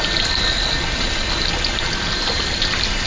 成福道路, Fuxing Dist., Taoyuan City - Cicada cry
Cicada cry, Traffic sound
Taoyuan City, Taiwan, 10 August 2017